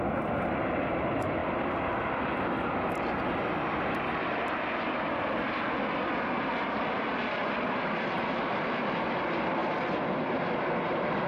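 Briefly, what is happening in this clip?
The turbojet engines of a formation of Aermacchi MB-339 jet trainers flying overhead make a steady, loud rushing noise. Faint whines glide slowly in pitch as the aircraft pass.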